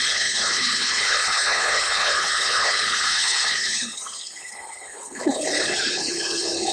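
ATV engine running under way with heavy wind rush on the microphone. About four seconds in the engine eases off and the sound drops, then it picks back up with a rising pitch.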